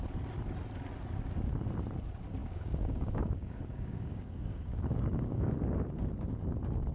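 Royal Enfield Himalayan's single-cylinder engine running as the motorcycle rides a rough dirt track, with heavy wind rumble on the helmet-mounted microphone.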